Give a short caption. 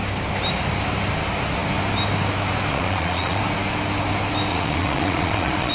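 Low engine drone, its pitch shifting a few times.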